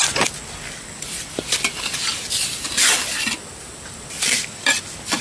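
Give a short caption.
Metal scraping and clinking in repeated irregular strokes, like a hard metal tool scraping against a hard surface, with short pauses between bursts.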